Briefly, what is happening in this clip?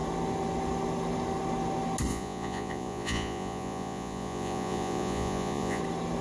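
Steady hum of a running electric motor or machine, holding several fixed pitches, with a few sharp clicks that come in pairs.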